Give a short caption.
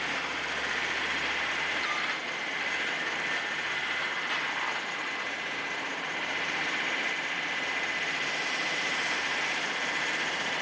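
Embraer EMB-135BJ business jet taxiing on its Rolls-Royce AE 3007 turbofans: a steady jet noise with a constant high whine over it.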